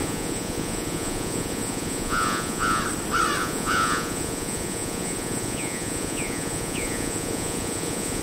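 A crow cawing four times in quick succession, followed by three short falling chirps, over a steady high-pitched thin tone.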